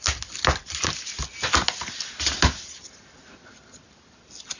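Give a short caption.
A red rubber stamp sheet and its clear plastic stamp case being handled.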